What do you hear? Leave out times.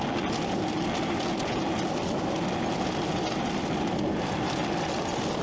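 A heavy engine running steadily under load.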